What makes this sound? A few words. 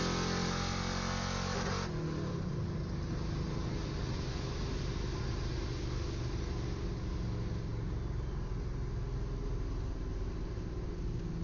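car engine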